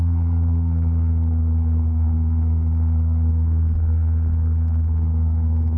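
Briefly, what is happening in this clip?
Motorcycle engine at road speed, heard from the bike itself.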